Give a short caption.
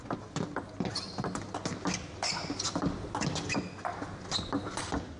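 Table tennis rally: the ball clicking sharply and irregularly off the rackets and the table, with shoes squeaking on the court floor. It opens with a short low thud from the broadcast's logo transition.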